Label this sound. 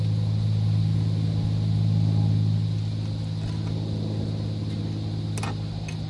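engine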